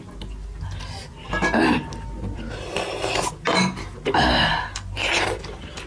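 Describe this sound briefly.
Close-up eating sounds of two people eating rice and meat curry by hand: wet chewing and lip smacks, with light clinks of steel dishes.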